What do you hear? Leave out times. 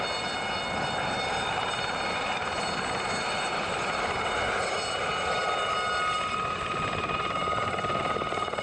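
Aérospatiale Gazelle helicopter hovering: the steady whine of its turboshaft engine and fenestron tail rotor, several high tones at once, over the fast beat of the main rotor.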